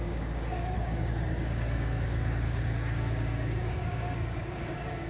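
Diesel farm tractors idling in a stopped column, a steady low engine rumble with a large tractor close by, swelling slightly around the middle.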